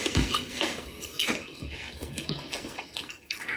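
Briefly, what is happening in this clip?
Chewing and smacking mouth sounds of people eating breakfast food, with many short clicks and a few noisy sips from a cup.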